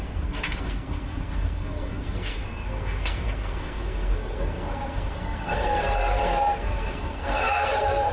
sounds of bench grinders and duplicators